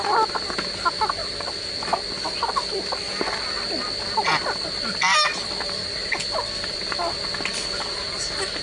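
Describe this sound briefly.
A mixed flock of chickens, Muscovy ducks and geese feeding from a bowl of rice: many small pecking clicks of beaks and soft clucks.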